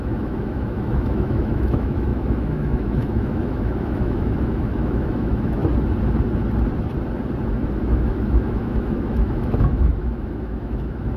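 Steady road noise inside a moving car's cabin: a low engine and tyre rumble with the hiss of tyres on a wet road.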